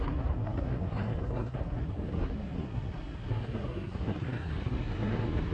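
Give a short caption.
Triumph 900cc parallel-twin motorcycle being ridden, its engine running under loud, steady wind buffeting on the microphone.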